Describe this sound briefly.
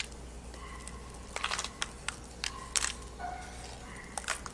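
Light ticks and crackles of rolled oats being sprinkled by hand from a ceramic bowl onto dough and parchment paper, coming in small clusters.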